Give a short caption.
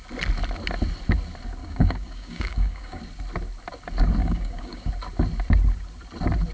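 Water rushing and splashing against the wooden hull of a wa'apa outrigger canoe sailing fast through choppy water. Wind rumbles on the microphone in irregular gusts.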